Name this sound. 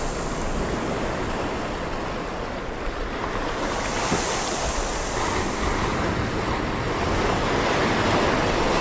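ocean waves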